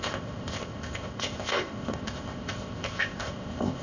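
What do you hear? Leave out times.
Tarot cards being shuffled and handled: scattered soft clicks and taps of the cards.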